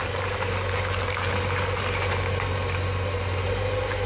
Sound effects > Vehicles
electric vehicle driving by
car, electricvehicle, ev